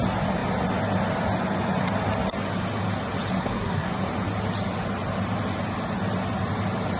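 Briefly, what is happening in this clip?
Steady road-traffic noise with a low, even engine hum.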